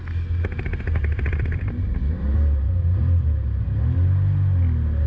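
Jet ski engine running at speed, its pitch wavering up and down as the throttle and water change. About half a second in there is a rapid rattle lasting about a second.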